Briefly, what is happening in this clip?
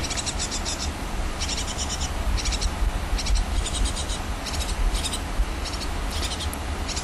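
Tit nestlings begging inside a nest box.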